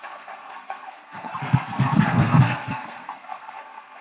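Computer mouse clicking a few times. In the middle a louder burst of low, rough noise lasts about a second and a half.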